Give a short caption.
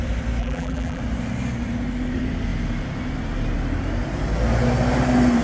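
Diesel city buses on the road.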